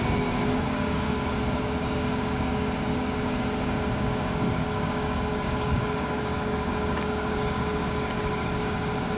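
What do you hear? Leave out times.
Volvo EC380E L tracked excavator's 13-litre six-cylinder diesel engine running steadily while the arm and bucket work.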